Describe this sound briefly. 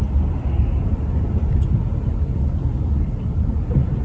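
Low, steady rumble of a car's engine and tyres heard from inside the moving car.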